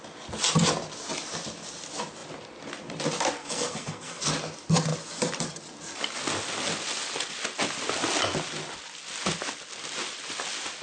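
Cardboard box flaps and plastic wrapping rustling, crinkling and scraping as a box is unpacked by hand, with sharp crackles scattered through. It starts after a moment of silence.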